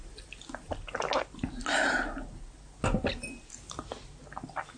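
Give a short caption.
Close-miked wet mouth sounds for ASMR: chewing, smacking and lip clicks in a rapid, irregular series.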